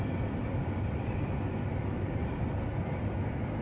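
Steady in-cabin driving noise of a 2023 Jeep Wrangler Rubicon under way, a low hum from its tyres on the road and its 3.6-litre V6.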